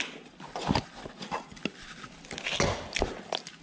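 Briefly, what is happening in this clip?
Farrier's shoe pullers prying a steel horseshoe off a horse's hoof: repeated metallic clicks, clinks and knocks as the nails are drawn and the shoe worked loose.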